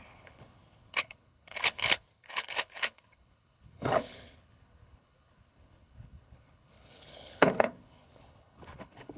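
Clicks and clacks of handling a Mossberg 500 pump-action shotgun and the camera, then a single shotgun shot near the end, the loudest sound here.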